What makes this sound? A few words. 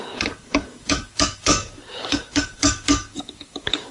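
hammer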